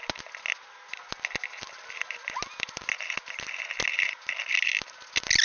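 Small flathead screwdriver prying at a plastic power-bank housing: scattered clicks and scrapes of metal on plastic, with a louder run of cracking about five and a half seconds in as the retaining tabs are pried and broken off.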